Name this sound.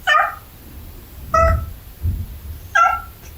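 cat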